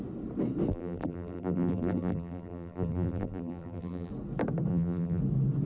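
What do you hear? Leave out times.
E127 series electric train running along the line, heard from inside the front of the car: a continuous low running rumble that swells and eases, with many sharp clicks from the wheels going over the track.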